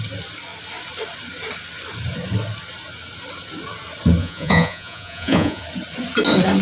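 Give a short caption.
Chopped onions frying in oil in an aluminium pressure cooker, a steady sizzle. A couple of sharp knocks.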